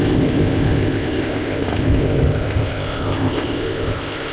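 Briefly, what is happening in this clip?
Walk-in cooler evaporator fans running: a steady motor hum over the rush of air through the coil. One fan is a newly fitted Hussmann evaporator fan motor with an 8-inch blade that came bent and was straightened by hand, though not perfectly.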